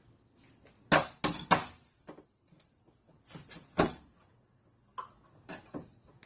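A series of sharp clicks and knocks, a quick cluster about a second in and a single loud one about four seconds in, then lighter taps near the end, as a flat screwdriver pries at the end fitting of a rear hatch gas lift strut.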